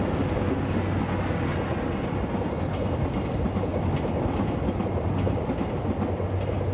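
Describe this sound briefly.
EF65 electric locomotive and its train of passenger coaches passing, wheels clattering over the rail joints.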